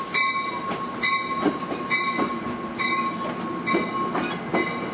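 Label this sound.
train bell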